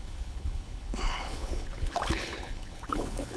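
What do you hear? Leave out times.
Water splashing and dripping in small, scattered sounds at a boat's side as a largemouth bass is lowered into the lake by hand and released.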